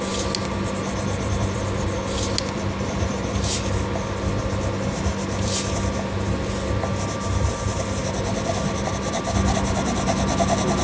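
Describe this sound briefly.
Pencil rubbing and scratching on paper as a drawing is coloured in, with a few light taps, over a steady low hum.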